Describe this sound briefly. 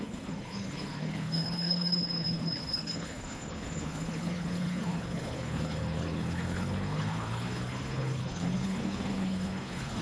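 Sports-car engines driving past at low speed, with engine notes rising and falling in repeated short revs.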